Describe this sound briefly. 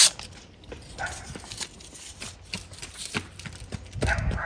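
Protective film being peeled off a small clear window panel.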